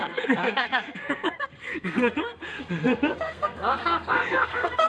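Several young men laughing and chattering over one another, with no clear words.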